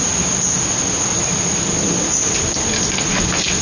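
Crickets trilling steadily and high-pitched in the background, with a few faint ticks.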